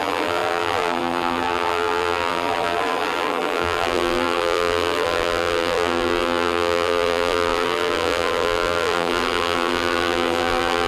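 V10 engine at full throttle, accelerating hard: the pitch climbs and drops sharply at each of about four upshifts, every two to three seconds.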